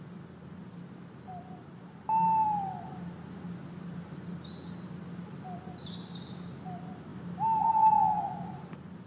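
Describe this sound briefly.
Owl hooting.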